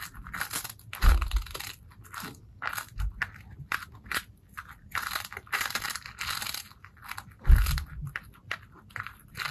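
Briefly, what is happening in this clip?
A cat crunching and chewing food close to the microphone, in irregular bites with short pauses between them.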